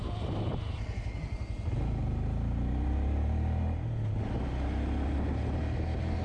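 Motorcycle engine heard from the rider's seat, with wind buffeting the microphone at first. It then pulls hard twice, its pitch rising each time as the bike accelerates through the gears.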